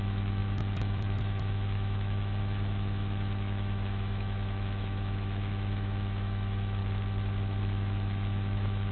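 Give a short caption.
Steady electrical hum, a set of unchanging tones over a constant hiss. It is mains-type hum carried on the remote camera's audio feed, with no animal or other sound standing out.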